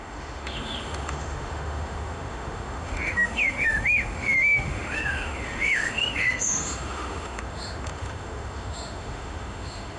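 Male common blackbird singing one phrase of fluty, warbling notes, starting about two and a half seconds in and ending in a high twittering flourish. A few faint high chirps follow, over a low steady background rumble.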